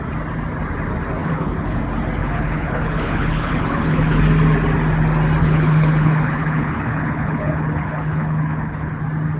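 A car driving past close by on the road over the dam, its noise swelling from about three and a half seconds in and fading after six and a half, over steady outdoor traffic noise with a low hum.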